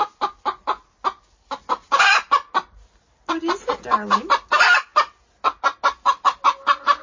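Laying hen cackling: a fast run of short clucks, about four or five a second, broken by a louder, drawn-out squawk twice. It is the loud cackle hens give around laying; the keeper thinks she may have just laid an egg.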